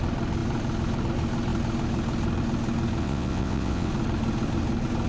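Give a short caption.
Diesel engines running steadily: a Hyundai crawler excavator working as it digs and loads soil into a tractor trolley, together with a John Deere tractor idling close by. An even low drone with no breaks.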